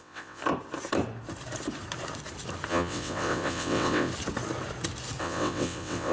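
Ratchet wrench with a 10 mm socket working an airbox bolt. There are two sharp knocks about half a second in, then a long run of faint, quick ratcheting clicks as the bolt is run in.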